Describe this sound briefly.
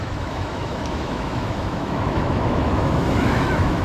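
Ocean surf washing on a rocky shoreline, mixed with wind rumbling on the microphone.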